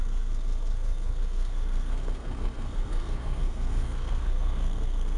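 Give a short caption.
Vehicle engines running steadily with a strong low rumble, heard from inside a minibus cabin on a dirt construction road beside a padfoot roller.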